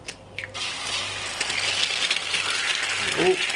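An egg being cracked with a few sharp shell clicks, then dropped into hot bacon grease in a frying pan: the fat sizzles loudly and steadily from about half a second in.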